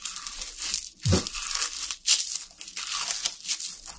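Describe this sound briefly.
Close-miked eating sounds: a person chewing, biting and crunching a meal of fried egg, rice and kimchi, in irregular bursts with a few sharp clicks.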